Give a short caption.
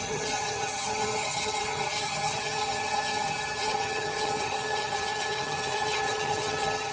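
HSS circular cold saw (YT315-Y, hydraulic feed) running at its high-speed setting and cutting through a round metal pipe, with lubricant sprayed on the blade.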